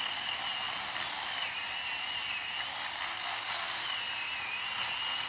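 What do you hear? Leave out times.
Chainsaw running steadily as it cuts into a tree trunk: a dense, high whine that dips slightly in pitch a few times as the chain works through the wood.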